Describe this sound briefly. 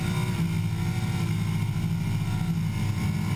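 Supercharged skid-car engine held at high revs through a smoky burnout, its pitch wavering.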